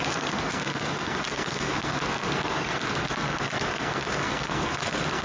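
Rain falling, a steady hiss with many small irregular ticks of drops striking close to the microphone.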